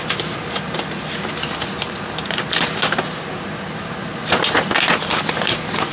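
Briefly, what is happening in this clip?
Paper instruction sheet being handled.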